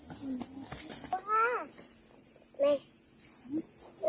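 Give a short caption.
Small children's high-pitched voices and a woman's voice talking in short exchanges, over a steady faint high hiss.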